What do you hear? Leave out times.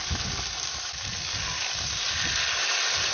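Raw bacon strips sizzling and frying on a hot flat-top griddle.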